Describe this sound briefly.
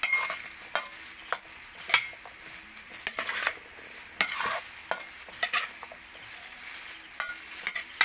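Metal spoon stirring a chopped corn and vegetable salad in a stainless steel bowl: irregular scrapes and clinks of the spoon against the bowl.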